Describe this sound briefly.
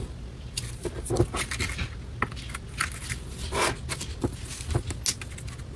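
Sleeved photocards being handled and slid into the pockets of a clear plastic binder page: soft plastic rustling and scraping.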